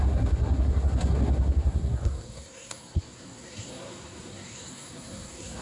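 An engine running with a rapid low throb, about fourteen pulses a second, cutting off abruptly about two seconds in. A single sharp knock follows about a second later over a quieter background.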